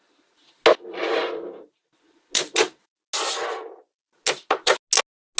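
Small metal magnetic balls clicking sharply as slabs of them snap together and onto the model: a single click, two quick clicks, then a fast run of five or six near the end. Between them come two short rough rubbing noises of the ball slabs being slid into place.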